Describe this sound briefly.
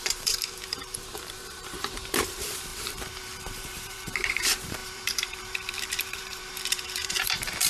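Scattered metallic clicks, clinks and knocks from unscrewing and handling a Yamaha CR-1020 stereo receiver and sliding its chassis out of the wooden cabinet, sped up, with a few sharper knocks standing out over a faint steady tone.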